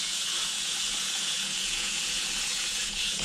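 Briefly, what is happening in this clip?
Steady high-pitched hiss over a faint low hum.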